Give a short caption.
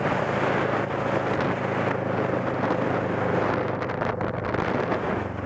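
Motorcycle engine running under way, with wind rush over the bike-mounted microphone. The engine note falls as the bike slows.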